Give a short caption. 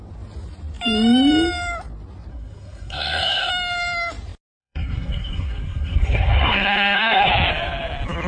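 A string of different animals' calls, each cut off abruptly.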